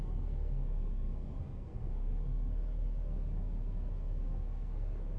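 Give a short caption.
Taxi car driving through city traffic, heard from inside: a steady low engine and road rumble that dips briefly a few times.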